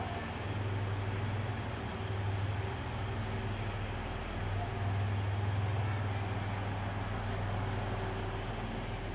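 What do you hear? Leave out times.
Steady running rumble inside a UP Express diesel multiple-unit train car.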